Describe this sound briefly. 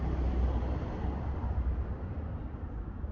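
A motor vehicle passing close by.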